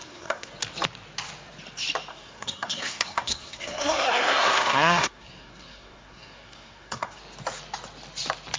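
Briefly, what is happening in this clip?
Table tennis ball clicking back and forth between bats and table during fast rallies.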